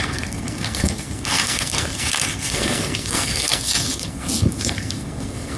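Thin plastic covering faintly crinkling and rustling as it is pulled off a plastic food box, in a string of short rustles.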